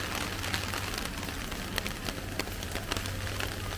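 Heavy rain falling on an umbrella: big drops hit it as a dense crackle of ticks over a steady hiss, with a steady low rumble underneath.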